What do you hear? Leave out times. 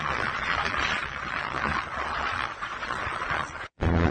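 Strong wind rushing over a phone microphone, with the crunching and crackling of lake ice shoved ashore by the wind as it piles up.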